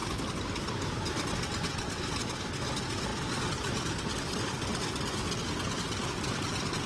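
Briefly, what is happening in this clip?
Douglas DC-6A's Pratt & Whitney R-2800 Double Wasp 18-cylinder radial piston engines running at low power on the ramp, a steady loud engine noise.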